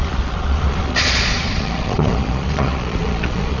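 Rear passenger door of a 2014 Nissan Rogue being opened: a swish a little past a second in, then a sharp latch click about two seconds in and a lighter knock shortly after, over a steady low hum.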